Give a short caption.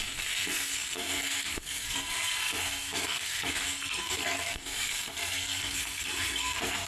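Green chillies, garlic and curry leaves sizzling in hot oil with mustard seeds while a spatula stirs them, scraping and knocking against the metal pan. The frying hiss is steady, with scattered sharp clicks and brief ringing scrapes.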